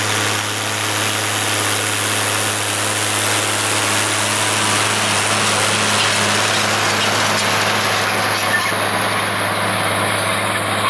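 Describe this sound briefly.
International Harvester 956 XL tractor's six-cylinder diesel engine running steadily while pulling a stubble cultivator through the soil.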